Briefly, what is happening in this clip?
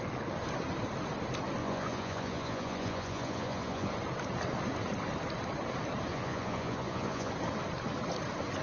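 River water rushing over rocks, with hands splashing as a fish is rinsed in the current.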